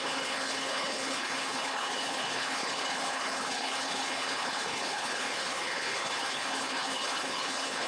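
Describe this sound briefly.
Electric heat gun running steadily, its fan blowing with a constant hum, as it heats window tint film on a car's side window.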